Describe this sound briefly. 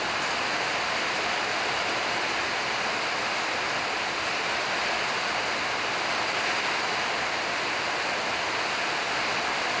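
A steady, even rushing noise that holds at one level throughout and covers everything else.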